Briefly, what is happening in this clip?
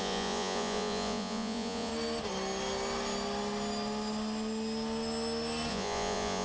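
Porsche GT3 R race car's flat-six engine heard from onboard, pulling hard through the gears with several quick upshifts, holding high revs down a straight.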